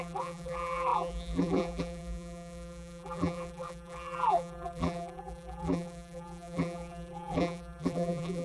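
A series of about nine sharp cracks or knocks spread over several seconds, with indistinct calling voices between them and a steady low electrical hum underneath.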